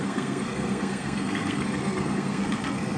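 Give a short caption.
Vertical milling machine running steadily, its spindle cutter cutting into a metal plate and throwing chips.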